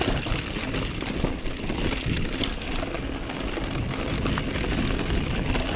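Mountain bike rolling down a stony dirt singletrack. There is a steady tyre rumble on the gravel, with many small clicks and rattles from the bike as it runs over bumps.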